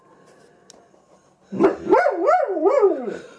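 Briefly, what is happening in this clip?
German Shepherd howling.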